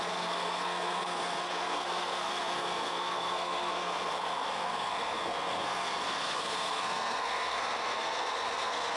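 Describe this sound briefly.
Heavy diesel engines running steadily.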